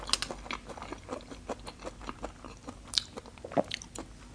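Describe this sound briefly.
Close-miked biting and chewing of grilled okra pulled off a bamboo skewer: a steady string of sharp bite and chew clicks. Some of the okra is tougher than the soft, slimy texture it should have; the eater finds one skewer too old.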